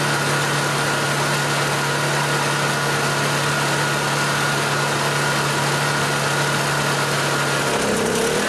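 Honda EU2000i inverter generator's small single-cylinder engine running steadily on propane. Near the end its speed sags briefly and then picks back up, while the propane feed is being fine-tuned.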